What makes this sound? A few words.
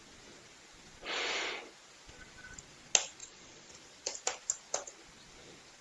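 keyboard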